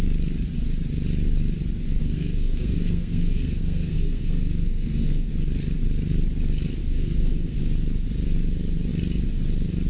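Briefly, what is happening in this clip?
Kitten purring continuously, a low rumble that swells and eases in a regular rhythm.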